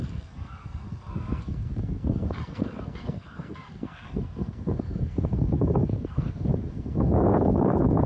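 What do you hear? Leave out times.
A flock of greylag geese honking.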